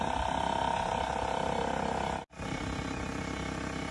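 Portable air compressor running steadily with a loud mechanical chatter while inflating a motorcycle tyre. The sound cuts out for an instant about halfway through, then carries on the same.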